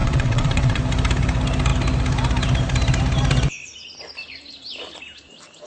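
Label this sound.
tractor engine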